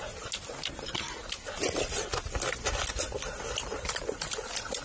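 Eating sounds: irregular crisp clicks and crunches, a few a second, from chewing and handling fresh lettuce and grilled fish.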